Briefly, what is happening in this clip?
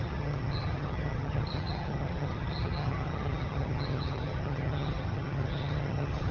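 Low, steady rumble of distant thunder rolling on.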